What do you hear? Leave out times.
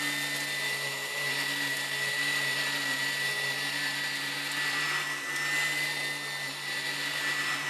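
Upright vacuum cleaner running on carpet: a steady motor hum with a high whine on top, the sound swelling and easing with each push and pull of the cleaner.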